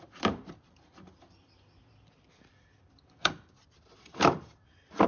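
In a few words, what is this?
fuse box cover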